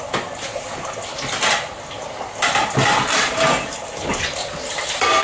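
Kitchen cabinet being opened and dishes handled: a few scattered knocks and clatters, with a sharper, louder knock near the end.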